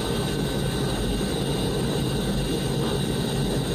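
Steady low background hiss with a faint hum: room tone, with nothing else happening.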